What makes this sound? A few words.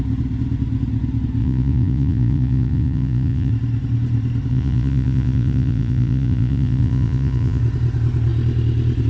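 motorcycle engine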